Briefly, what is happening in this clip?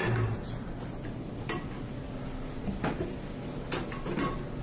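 A few scattered sharp clicks and knocks in a quiet room.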